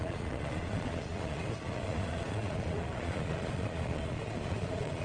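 Norfolk Southern intermodal train of trailers on flatcars rolling past. The wheels on the rails make a steady rumble with a faint steady whine.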